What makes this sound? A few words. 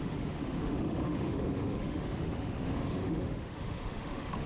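thunder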